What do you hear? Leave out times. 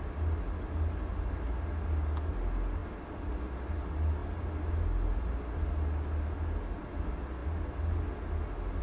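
Steady low rumble of background noise picked up by the microphone, with no speech.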